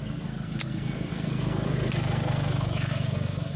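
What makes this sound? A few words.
vehicle engine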